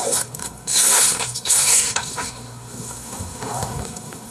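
Chewing a mouthful of beef tartare with cheese and radish sprouts, heard close up: a few short chewing noises, about a second in and again about two seconds in.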